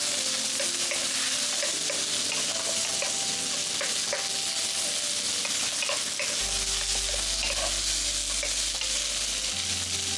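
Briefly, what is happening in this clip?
Salmon and mushrooms sizzling in butter in a frying pan, stir-fried with wooden utensils: a steady sizzle with frequent scrapes and taps of the utensils against the pan.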